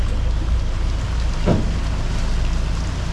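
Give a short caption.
A catamaran's engine running steadily under a constant rush of wind.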